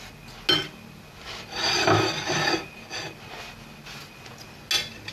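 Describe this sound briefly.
Kitchen scissors snipping through a thin pizza while metal tongs click and scrape against a ceramic plate. The snips and clicks come irregularly, in short crackly clusters with brief pauses between them.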